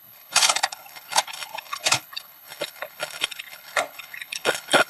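Clicks and clacks of a 3D-printed plastic gear pliers being handled and worked, its printed gears and sliding parts knocking as they free up, the loudest clacks about half a second and two seconds in. A faint steady high whine sits behind.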